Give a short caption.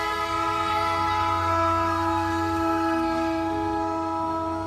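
Diesel locomotive's multi-tone air horn held in one long unbroken blast over the low rumble of the passing train.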